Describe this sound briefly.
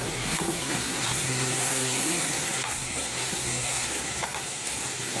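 Onion-tomato masala paste sizzling in hot oil in a metal frying pan while a wooden spatula stirs it, with scattered clicks and scrapes of the spatula against the pan. A steady low hum runs underneath.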